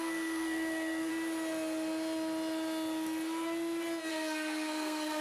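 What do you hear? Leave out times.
Table-mounted router spinning a rail-and-stile frame bit, a steady high whine, while a wooden board is fed past it and the bit cuts the profile.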